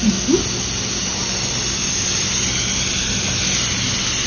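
Dental suction running with a steady hiss, with a faint low hum underneath and a small click near the end.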